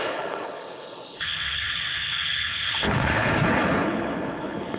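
A single 20-gauge shotgun shot about three seconds in, echoing off through the woods for about a second, fired at a squirrel on a log. Steady insect buzz runs underneath, and at the start the echo of a shot fired just before is still fading.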